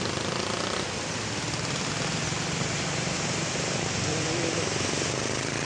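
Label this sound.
boat engine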